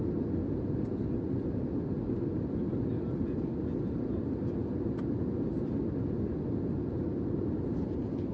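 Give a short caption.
Steady low rush of jet airliner cabin noise in cruise flight: engine and airflow noise heard from inside the passenger cabin.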